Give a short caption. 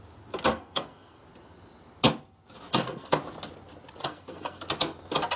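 Irregular sharp knocks and clicks of hands handling a Jeep Wrangler TJ's front grille and its mounting bolts while fitting them into place.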